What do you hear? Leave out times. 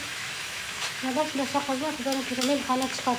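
Fish frying in hot oil in a pan, a steady sizzle with a few sharp clicks as the pieces are turned with metal tongs. A voice is heard in the background.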